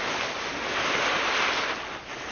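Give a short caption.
Amok hammock's fabric and mesh rustling and swishing as it is pulled out of its stuff sack.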